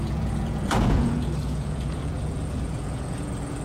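A Suzuki Katana's door slams shut once, loudly, about a second in, over the steady idle of its engine.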